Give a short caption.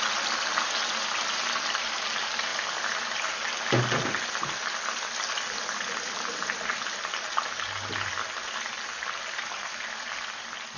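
A whole marinated mutton leg frying in hot oil in a kadhai.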